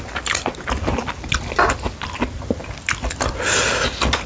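Close-up mouth sounds of chewing boiled petai beans: a run of short, wet clicks and soft crunches, with a brief breathy hiss about three and a half seconds in.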